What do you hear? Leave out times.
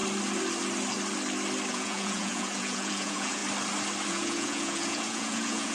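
Steady rushing and splashing of a small waterfall pouring into a rock pool, with a low steady hum of a few tones underneath.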